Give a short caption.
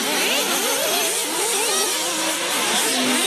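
Several radio-controlled off-road racing buggies running around a dirt track, their small engines revving up and down over each other continuously.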